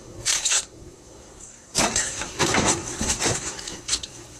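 A sharp gunshot about two seconds in, amid the metallic clicks and clatter of a lever-action gun being worked.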